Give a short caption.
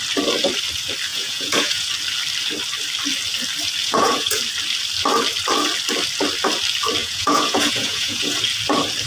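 Blended green chili paste sizzling in oil in an aluminium wok.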